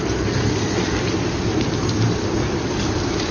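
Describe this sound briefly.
Steady low rumble of a diesel freight train standing at a signal, mixed with wind buffeting on the microphone.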